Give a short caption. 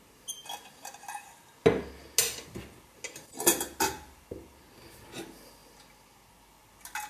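Stainless steel moka pot being handled and taken apart: scattered metal clinks and knocks.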